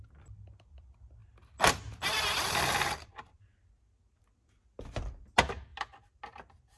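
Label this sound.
cordless driver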